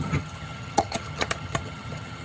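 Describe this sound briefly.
Scattered clicks and knocks of a Canon TX 35mm film SLR and a 75-200mm manual zoom lens being handled and fitted together at the lens mount.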